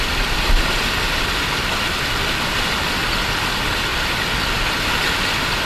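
Steady rush of river rapids close by, with a brief low bump just under a second in.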